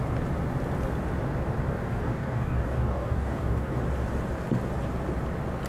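Steady low rumble of a car driving slowly on a wet road, heard from inside the cabin, with a single sharp knock near the end.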